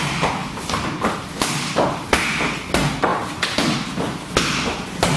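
Rapid series of punches and kicks landing on a free-standing BOB mannequin punching bag: sharp slaps and thuds, roughly two to three a second, unevenly spaced.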